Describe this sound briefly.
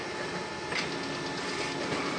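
Ricoh Aficio MP 5002 office copier running with a steady mechanical hum, and a few sharp clicks.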